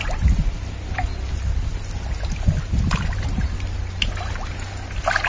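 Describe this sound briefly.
Fish feeding at the water surface, making small irregular splashes and drips as they snatch floating feed pellets. A steady low hum runs underneath.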